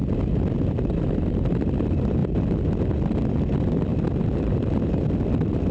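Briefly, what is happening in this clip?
Open-top Mazda MX-5 at speed: loud, steady wind buffeting on the microphone, with the car's engine and road noise running underneath.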